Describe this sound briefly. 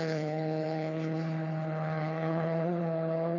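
Rally car engine running hard on a gravel stage.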